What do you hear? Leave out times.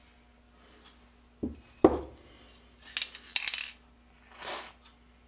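Metal parts of a three-jaw lathe chuck handled on a bench.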